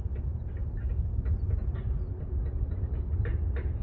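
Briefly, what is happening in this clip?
Sea water washing against a rocky shore: many small, irregular clicks and splashes over a steady low rumble.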